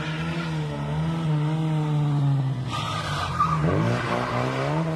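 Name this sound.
rally car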